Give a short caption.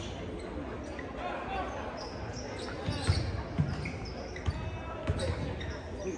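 Basketball dribbled on a hardwood gym floor, its bounces thudding and echoing around a large gymnasium, over the chatter and calls of spectators and players.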